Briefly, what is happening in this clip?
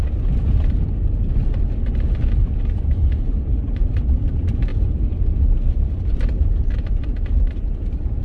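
Vehicle driving on a gravel road: a steady low rumble of tyres and road.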